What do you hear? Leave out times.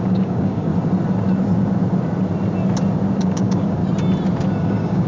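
Car driving on a road, heard from inside the cabin: steady engine and tyre hum, with scattered faint clicks.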